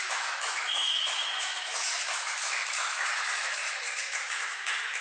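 Spectators and players in a sports hall clapping and cheering as a volleyball rally ends, with a brief high whistle about a second in. The clapping starts abruptly, holds for about five seconds and then dies away.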